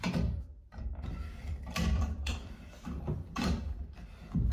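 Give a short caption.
Brushed-nickel tub spout being turned by hand onto its threaded adapter: a handful of short knocks and scrapes as it turns.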